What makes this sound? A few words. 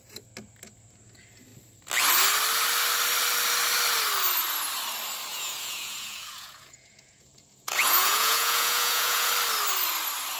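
electric drill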